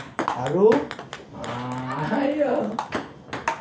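Table tennis ball being hit back and forth between two bats and bouncing on the table: a run of sharp clicks, several a second. A voice calls out between the hits.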